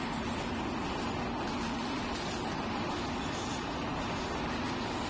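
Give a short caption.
A passenger train running at speed through a tunnel: loud, steady rumble of wheels on rails and rushing air, heard from inside the train.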